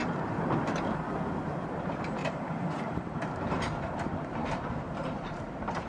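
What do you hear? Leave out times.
A small 483 mm-gauge mine-railway train, a battery-electric locomotive with a coach, rolling slowly along the track: a steady rumble with irregular clicks and rattles from the wheels on the rail joints.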